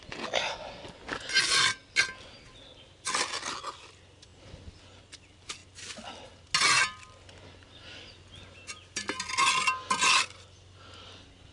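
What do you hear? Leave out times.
Metal mason's trowel scraping mortar and tapping on hollow concrete blocks while a course is laid and bedded. It comes as irregular short scrapes and clinks, some with a brief metallic ring.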